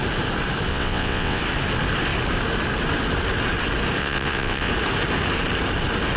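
Steady rushing noise of an Evolve Bamboo GTX electric skateboard rolling along an asphalt street, its wheels running on the road surface.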